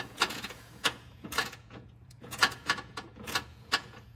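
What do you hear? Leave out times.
Hand tools clicking and clinking against metal as a radiator mounting bolt is worked loose, in irregular runs of sharp clicks over a steady low hum.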